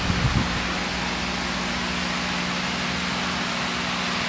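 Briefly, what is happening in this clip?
Steady hum and hiss of running grow-room fans, with a low steady tone throughout.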